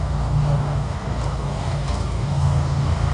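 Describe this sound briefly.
Wind rumbling on the microphone over small waves lapping at a lakeshore, with a few light ticks and splashes from the shallows.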